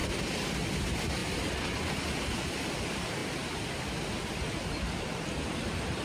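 Steady rush of wind and surf, with wind rumbling on the microphone.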